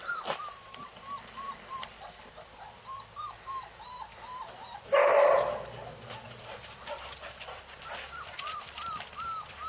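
A dog whining over and over in short, high-pitched whimpers, with one loud bark about five seconds in.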